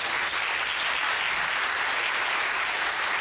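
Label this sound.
applause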